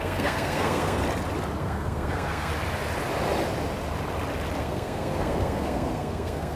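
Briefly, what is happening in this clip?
Sea waves washing and splashing against shore rocks in repeated swells, with wind rumbling on the microphone.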